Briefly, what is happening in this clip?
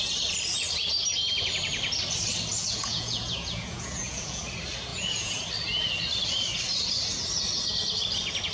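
Songbirds singing and calling all around.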